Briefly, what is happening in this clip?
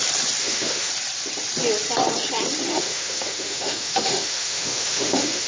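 Chopped aromatics (chili, shallot, galangal, bay leaf) sizzling in hot oil in a wok, a steady high hiss. A metal spatula stirs them, scraping and knocking against the wok with irregular clinks.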